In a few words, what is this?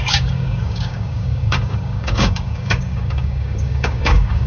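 keys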